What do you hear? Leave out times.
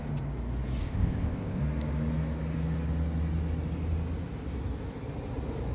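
Low, steady engine rumble of a motor vehicle running close by, its pitch drifting a little, with scattered light clicks of a cat chewing wet food chunks.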